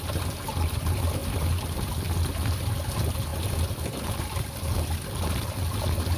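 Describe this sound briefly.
Small forest stream trickling steadily, with a low rumble under it.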